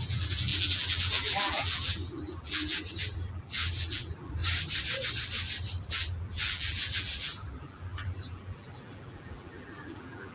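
Stiff brush scrubbing in quick, rapid strokes, in several bouts with short pauses between them, stopping about seven and a half seconds in.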